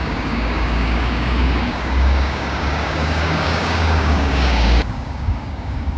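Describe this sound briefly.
Town street ambience.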